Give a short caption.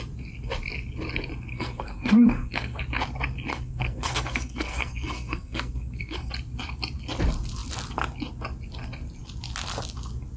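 Close-miked eating: a person chewing and crunching food.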